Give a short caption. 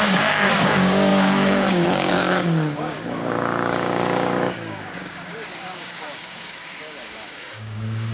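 Rally cars driven flat out on a gravel stage one after another, among them a Subaru Impreza and a Renault Mégane coupé. Each engine climbs in pitch, drops sharply at a gear change and climbs again, over and over.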